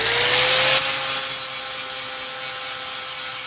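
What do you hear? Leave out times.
Hitachi angle grinder with a flap disc sanding rust off curved steel.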